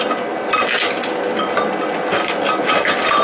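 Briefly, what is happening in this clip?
A spatula scraping and knocking inside a blender jar, pushing around chunks of frozen pineapple: irregular scrapes and clicks. The fruit is frozen hard enough to stall the blender, so it is being stirred by hand.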